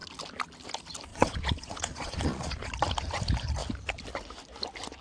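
Dog lapping water from a plastic bowl through a soft mesh muzzle: a run of quick, uneven lapping and dripping sounds.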